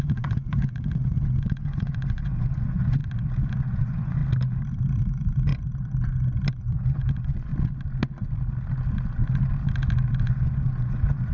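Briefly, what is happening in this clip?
Mountain bike riding a dirt trail, heard through a bike-borne action camera: a loud, steady low rumble of wind and vibration on the microphone, with constant rattling and clicks from the bike over the rough ground.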